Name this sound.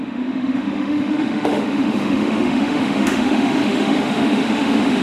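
duct fan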